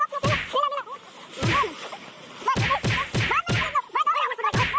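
A rapid, irregular series of slaps and whacks from a staged fistfight, thickest in the second half, with short high yelling cries between the blows.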